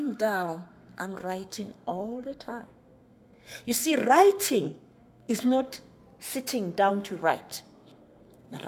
Library of National Gallery, Harare, Zimbabwe - Virginia Phiri talks women’s struggle and creativity…
We are with the writer Virgina Phiri in the open meeting room adjacent to the library of the National Gallery. It’s a bit “echo-y” in here; but the amplified park preachers from Harare Gardens drove as inside. What you are listening to are the final 10 minutes of a long conversation around Virginia’s life as a woman writer in Zimbabwe. Virginia talks about the struggles that women have to go through and encourages her sistaz in the arts to stand strong in their creative production; “We have always done that!.... traditionally women were allowed to do it…!”.
Find the complete interview with Virginia Phiri here: